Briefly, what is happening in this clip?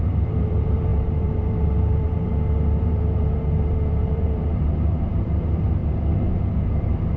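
Heavy diesel construction machine engine running steadily under work, with a higher whine that comes and goes several times.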